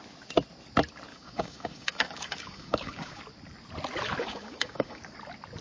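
Irregular knocks and clicks of gear being handled in a fishing kayak, with a short hissing rustle about two-thirds of the way through.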